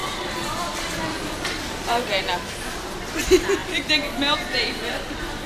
Customers and employees of department store De Bijenkorf.
Recorded as part of The Hague Sound City for State-X/Newforms 2010.
The Hague, The Netherlands